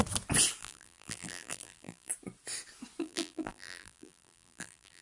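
Handling noise at a desk: a burst of loud knocks and rustles, then scattered clicks and light bumps.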